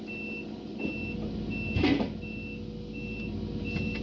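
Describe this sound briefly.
Excavator's diesel engine running steadily.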